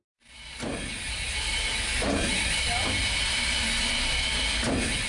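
Steam hissing steadily from Czechoslovak class 475.1 steam locomotive 475.179, with a deep rumble underneath and a few sharp metallic knocks. It starts suddenly about half a second in, after a brief silence.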